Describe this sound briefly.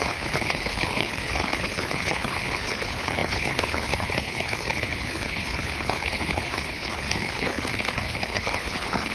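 Steady rainfall: an even hiss dotted with many small drop ticks.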